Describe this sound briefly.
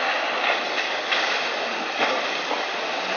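Jet ski engine running at a distance, a steady drone with a faint high whine over the wash of water.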